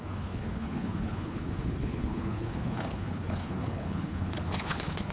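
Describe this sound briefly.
Harley-Davidson Panhead V-twin engine running at a steady idle, with a few sharp metallic clicks and rattles scattered through.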